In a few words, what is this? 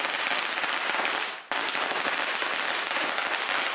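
firecrackers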